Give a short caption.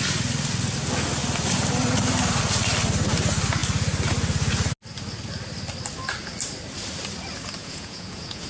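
Outdoor forest ambience: a steady high insect buzz over a low rumble that swells.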